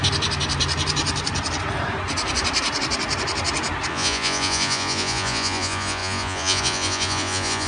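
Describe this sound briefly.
A coin scratching the coating off a paper scratch-off lottery ticket: quick, continuous back-and-forth scraping.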